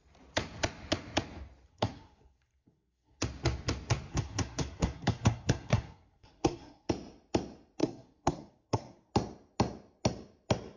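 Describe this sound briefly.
A carpet-installation tool striking again and again as the stair runner is fastened.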